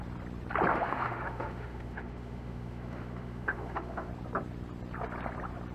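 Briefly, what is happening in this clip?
Water splashing and sloshing at a skiff's hull in several short bursts, over a steady low hum.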